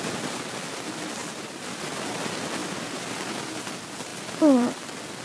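A single short meow, falling in pitch, about four and a half seconds in, over faint steady background hiss.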